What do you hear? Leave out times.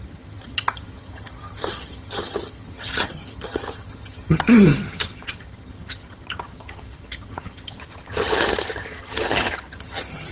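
Close-miked eating of jjamppong, spicy seafood noodle soup: chewing and slurping of noodles and broth from a disposable bowl, with many small clicks throughout.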